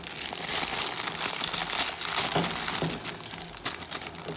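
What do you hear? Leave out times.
Plastic instant-ramen packet crinkling and rustling as dry noodle blocks are shaken out of it into a pot of boiling water.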